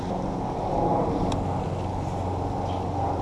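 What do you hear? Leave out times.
A steady, muffled, low machine hum, like a motor running, with a few faint clicks.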